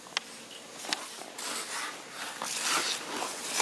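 Hockey skate blades scraping and hissing across rink ice as a goaltender pushes across the crease, growing louder after the first second or so. Sharp clacks of sticks and pucks on the ice come through it, the loudest near the end.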